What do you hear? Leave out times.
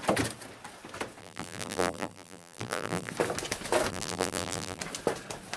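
Maltese pigeons cooing in a loft, with scattered short knocks and scuffs among the birds on the wooden shelf.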